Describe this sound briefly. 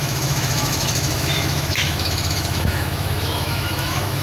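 Small birds chirping in short, scattered high calls over a steady low hum.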